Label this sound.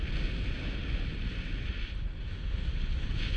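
skiing on snow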